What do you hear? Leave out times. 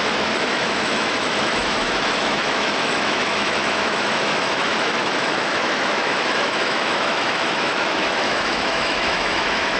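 Boeing 777's jet engines running at taxi power.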